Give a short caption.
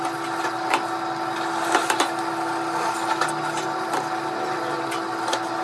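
A machine's electric motor running steadily with a hum at several fixed pitches.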